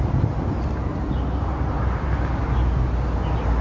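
Outdoor background noise: a steady low rumble, with a few faint, short high chirps.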